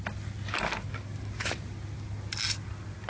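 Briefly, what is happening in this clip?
Scattered metal clicks and light scrapes as a screwdriver works at an alternator's voltage regulator and brush holder and the parts are handled and set down, about seven separate sounds over a low steady hum.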